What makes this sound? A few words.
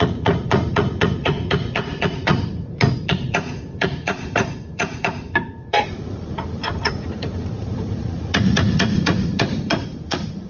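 ratchet wrench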